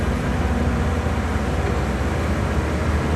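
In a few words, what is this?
diesel engine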